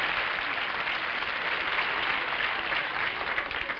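Studio audience applauding, a dense steady clatter of many hands that dies down near the end.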